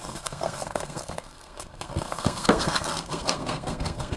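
Cardboard shipping case being handled and its flaps opened: scraping and rustling, with irregular knocks and taps as the case and the sealed boxes inside are moved. The loudest knock comes a little before three seconds in.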